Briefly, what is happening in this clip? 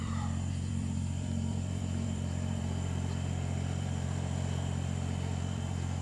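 An engine idling steadily, with a constant low hum and a faint high whine.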